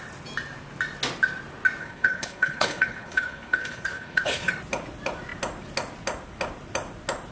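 Steady hammering, about three blows a second. In the first half each blow rings with a short metallic ping, as a hammer striking metal; after about five seconds the blows go on at the same pace, duller and without the ring.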